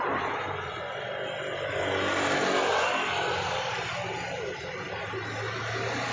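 Cars driving past close by on an asphalt road, one after another: engine and tyre noise swells as each goes by, with the first engine note dropping in pitch as it passes.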